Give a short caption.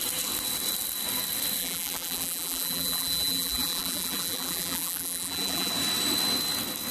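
Fried wheat wavy-chip extrusion line running: a steady mechanical hiss and hum of the extruder and conveyor drives, with a constant high-pitched whine over it.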